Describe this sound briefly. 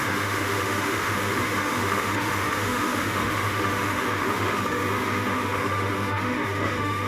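Candy Grand'O Vita front-loading washing machine in its wash: the drum turns with water sloshing over the load, over a steady motor hum.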